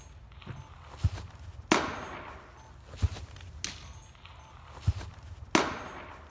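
Baseballs thrown by a pitcher smacking into a strike-zone net target: two sharp cracks about four seconds apart, each echoing through the large indoor facility. Each crack is preceded by a short low thud, typical of the stride foot landing.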